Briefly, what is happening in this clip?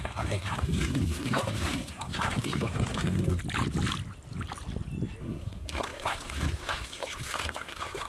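Shallow river water splashed and scooped by hand at the bank, with irregular small splashes and trickles.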